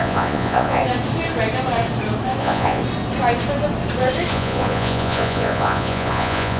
Bolton Hill, Baltimore, MD, USA - Cafe Tea Time
Recording at a cafe called On The Hill with a Zoom H4n Recorder